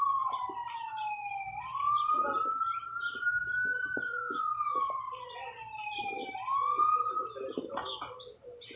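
Emergency vehicle siren wailing, its pitch slowly falling and rising in cycles of about five seconds; it cuts off near the end.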